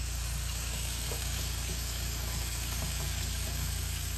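Tap water running in a steady stream into a stainless steel kitchen sink and straight down the plughole, a continuous even hiss with a steady low hum underneath. The sink is draining freely, its fat blockage cleared.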